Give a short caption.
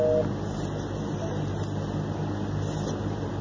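Telephone busy tone heard through a smartphone's speakerphone.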